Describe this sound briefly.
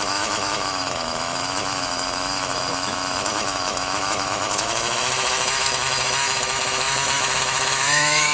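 Small nitro engine of a Robbe Moskito Basic RC helicopter running, on its first run after five years unused and not yet re-tuned.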